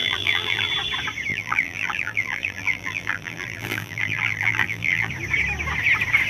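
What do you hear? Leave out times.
A flock of 21-day-old broiler chicks cheeping continuously, many short high peeps overlapping into a steady chatter.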